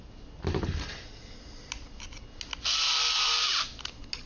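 Small electric screwdriver running briefly, for just under a second about three seconds in, driving a screw into a plastic skid plate on an RC crawler chassis. A knock about half a second in and a few light clicks of parts being handled come before it.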